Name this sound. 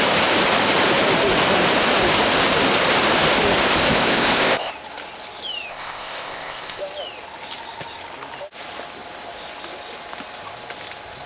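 waterfall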